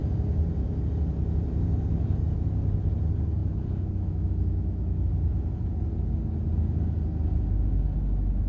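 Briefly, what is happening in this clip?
Volvo B7RLE bus's D7C six-cylinder diesel heard from inside the saloon, running with a deep, steady rumble through a blown exhaust.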